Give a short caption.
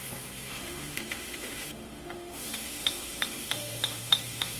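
Chicken frying in a pan with garlic, ginger and onion: a steady sizzle as it is stirred.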